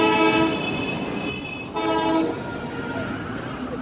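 A horn sounding with a steady, chord-like tone: one long blast, then a short one about two seconds in.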